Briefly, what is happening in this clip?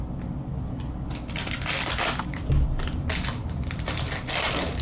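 Foil wrapper of a hockey card pack crinkling and tearing as it is opened, with scratchy rustles of cards being handled.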